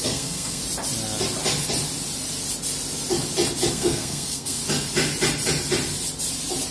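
Compressed-air spray gun hissing steadily as paint is sprayed onto the inside walls of a steel container booth during finishing. The hiss cuts off near the end.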